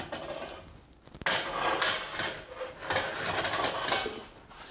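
Steel snowmobile lift being wheeled across a concrete floor on its 4.5-inch wheels. A sharp knock comes about one and a half seconds in, then a rumbling scrape lasting about three seconds.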